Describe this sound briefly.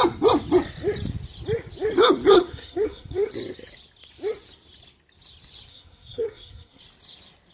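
Cane Corso dogs and puppies barking.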